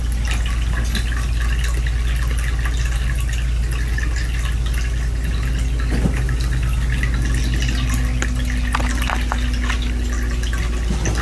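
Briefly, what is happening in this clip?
Steady low hum of room noise with a few isolated sharp clicks.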